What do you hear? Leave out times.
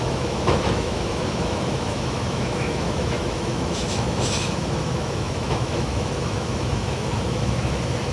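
Running sound inside the cabin of a YR-880 series light diesel railcar: a steady hum of the engine and running gear with recurring clicks of the wheels over rail joints, coming at uneven spacing.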